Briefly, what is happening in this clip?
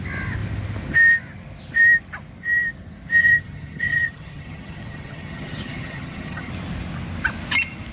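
Teetar (francolin) calling.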